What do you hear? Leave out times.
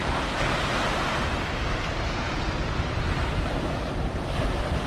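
Small sea waves washing onto a pebble beach.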